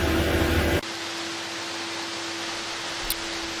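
A low engine rumble, the running concrete mixer truck, cuts off abruptly about a second in. It gives way to a steady, quieter hiss with a faint, even hum.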